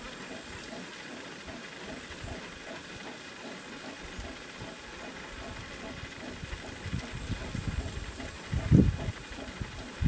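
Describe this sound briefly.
Outdoor bush ambience: irregular low rumbles of wind buffeting the microphone over a faint, steady high-pitched insect drone.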